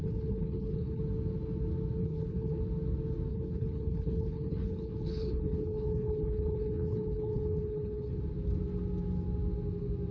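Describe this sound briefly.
Airbus A321's twin CFM56 turbofan engines at taxi idle, heard inside the cabin over the wing.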